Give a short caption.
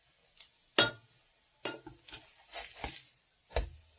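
A wooden spatula knocking and scraping against a frying pan as hotteok are pressed and turned in hot oil.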